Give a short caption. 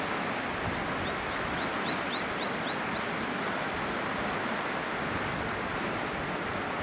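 Flood Geyser erupting: a steady rush of splashing, boiling water as the pool throws up repeated bursts.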